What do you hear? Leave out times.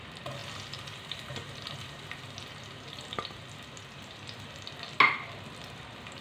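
Sliced onions sizzling in hot oil in a metal saucepan as they are stirred.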